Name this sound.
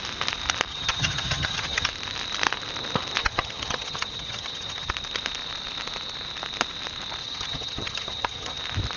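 burning vegetation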